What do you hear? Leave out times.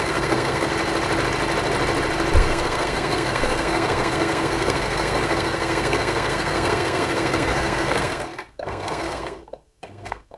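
Singer Tradition domestic sewing machine running at a steady speed, stitching through layered fabric.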